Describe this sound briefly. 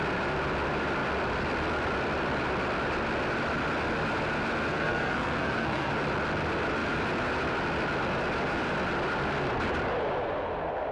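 Quadcopter's electric motors and propellers running, heard loud and close through the onboard camera as a steady hum with several pitched tones.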